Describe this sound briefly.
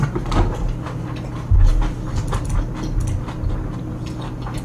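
Close-up eating sounds: chewing, and wooden chopsticks clicking and scraping against plastic takeout trays of fried rice and dumplings.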